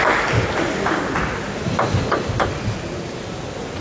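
Table tennis ball bouncing with sharp pings: two quick ones at the start, then a run of four coming faster about two seconds in.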